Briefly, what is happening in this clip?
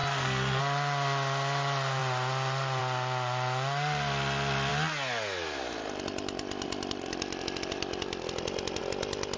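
Old Dolmar two-stroke chainsaw running at a low, rough idle.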